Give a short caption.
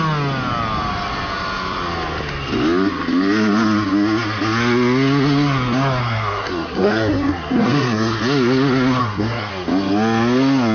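Yamaha two-stroke dirt bike engine riding hard, its pitch rising and falling over and over as the throttle opens and closes.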